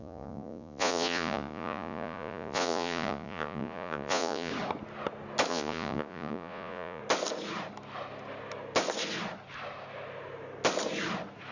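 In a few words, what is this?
rifle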